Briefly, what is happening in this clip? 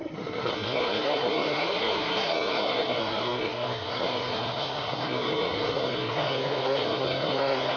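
Car engine held at high, fairly steady revs during a burnout, with the tyres spinning on the spot.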